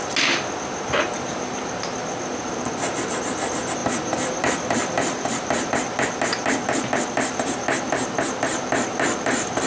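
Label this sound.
pencil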